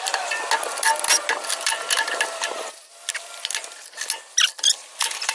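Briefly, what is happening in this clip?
A hand tool working on the contactors and wiring of a sheet-metal electrical control box.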